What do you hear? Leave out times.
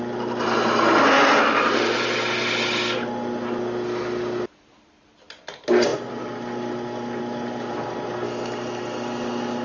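Bench drill press motor running with a steady hum while a countersink and a twist bit cut into a router base plate.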